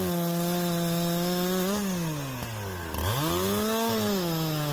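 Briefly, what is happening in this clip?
Farmertec Holzfforma G372XP chainsaw, a 71cc two-stroke clone of the Husqvarna 372XP, with a new chain, cutting maple logs.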